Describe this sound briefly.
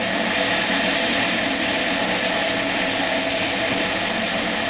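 Ultralight aircraft's propeller engine running steadily in flight, mixed with wind rushing over the externally mounted camera.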